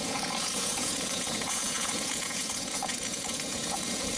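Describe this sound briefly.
Cubed potatoes sizzling as they fry in a small non-stick pan on a canister camp stove. Now and then a knife turning them clicks and scrapes against the pan.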